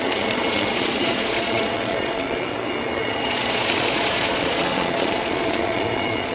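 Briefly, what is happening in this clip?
Corded stick vacuum cleaner running on carpet.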